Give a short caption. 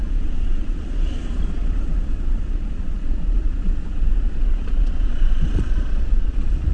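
City street ambience: a steady low rumble of road traffic going by.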